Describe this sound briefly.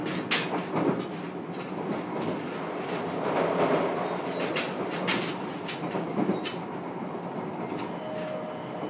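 JR Kyushu 303 series electric train running, heard inside motor car MoHa 303-3: a steady rumble of wheels on rail, broken by sharp clacks at irregular intervals as the wheels pass over rail joints.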